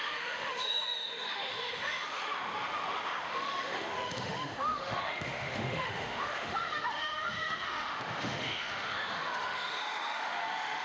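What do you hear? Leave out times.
Gymnasium volleyball game: many spectators talking and calling out at once, in a hall with echo, with the ball being hit and a few brief high squeaks, typical of shoes on the hardwood court.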